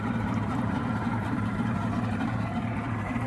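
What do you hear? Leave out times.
Boston Whaler Outrage's outboard motor running steadily with the boat underway.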